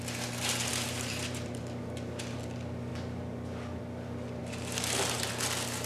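Foil and a paper threading card rustling and crinkling as they are pulled through a foil laminator's rollers, in two spells, about half a second in and again around four and a half seconds in, over a steady low hum.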